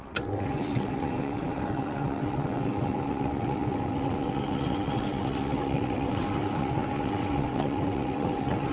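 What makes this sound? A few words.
drill press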